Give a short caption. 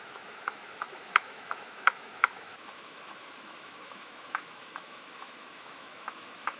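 A pestle knocking sharply in a small stone mortar as ingredients are pounded: a quick run of about six hard knocks.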